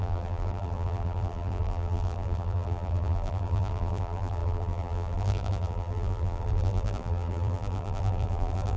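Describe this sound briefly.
Scania DC13 diesel engine and driveline of a bus under way.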